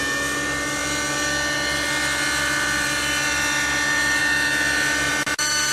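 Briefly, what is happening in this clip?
Radio-control model helicopter's motor and rotors running with a steady, high-pitched whine.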